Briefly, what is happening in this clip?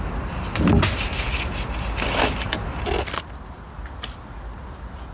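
Tomatoes being picked off the vines and set into a plastic harvest crate: rustling of the plants and handling.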